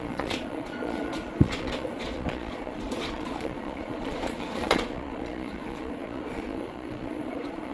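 Steady rushing hiss of a white-noise sound machine set to a waterfall sound, with the rustle and crinkle of glossy magazine pages as a monkey flips and pulls at them; one sharper paper crackle about five seconds in.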